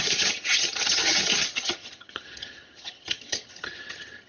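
Foil trading-card pack wrapper crinkling as it is torn open and handled, for about two seconds, then a few light clicks and taps.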